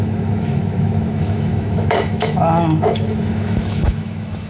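A fork and knife clinking and scraping against a ceramic plate a few times, over a steady low hum. A heavy low thump comes about four seconds in as the camera is handled.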